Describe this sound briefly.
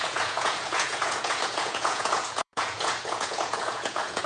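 Church congregation applauding.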